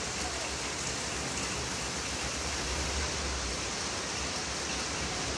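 Steady rushing hiss of heavy rain and fast-flowing floodwater from a river in spate, with a low rumble underneath.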